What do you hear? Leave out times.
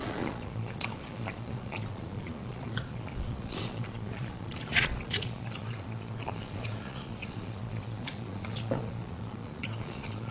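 Two people eating sauced chicken wings and bread rolls close to the microphone: steady chewing with scattered wet bites and small crunches.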